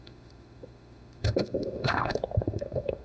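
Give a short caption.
Muffled underwater water sounds and knocks as picked up by a diver's camera during a night dive.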